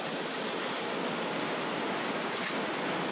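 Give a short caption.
Steady outdoor background hiss.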